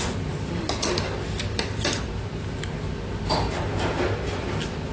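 Thin metal chopsticks click sharply against an aluminium pot, several times in the first two seconds, followed by softer sounds of eating ramyeon noodles.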